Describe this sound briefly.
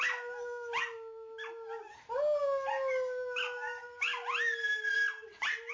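Dogs howling: one long, slightly falling howl that breaks off a few times for breath and starts again, with shorter, higher rising howls and yips over it.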